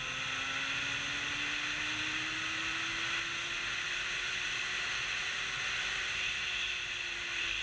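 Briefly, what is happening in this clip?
Motorcycle engine under way with a steady rush of wind past the microphone.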